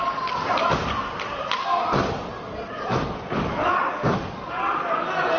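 Several heavy thuds, roughly a second apart, of wrestlers slamming into the ring and into each other during a multi-man brawl. Voices shout over them.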